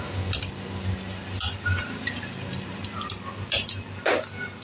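Metal spoon stirring sliced onions into tamarind chutney in a glass bowl: a handful of faint, irregular clicks of the spoon against the glass, the sharpest about one and a half seconds in.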